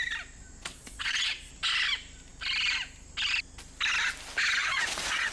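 A wild animal in the rainforest canopy calling in a run of short cries, about one every half second, loudest near the end.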